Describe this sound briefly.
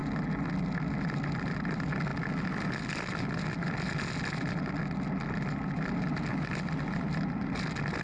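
Steady, unbroken noise of a bicycle ride picked up by a Sony HDR-AS100 action camera, loudest in a low hum.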